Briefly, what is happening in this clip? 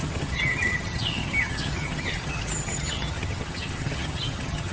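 Steady rain patter under birds chirping at intervals, short quick calls throughout.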